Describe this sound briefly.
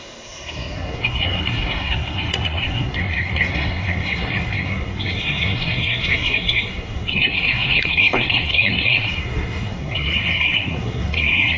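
Outdoor ambience.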